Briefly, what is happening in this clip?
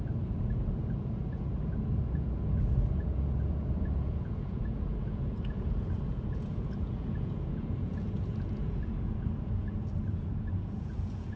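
A car driving.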